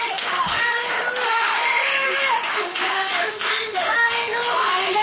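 People clapping hands in a steady fast rhythm, about four claps a second, with voices calling out and singing over it.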